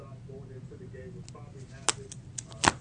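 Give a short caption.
Plastic sleeve pages of a trading-card binder being turned, giving four sharp plastic snaps over a steady low hum.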